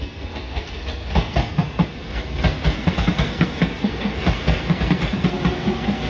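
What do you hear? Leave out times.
Taiwan Railway electric multiple-unit commuter train running past on the station tracks, its wheels clattering over rail joints and points.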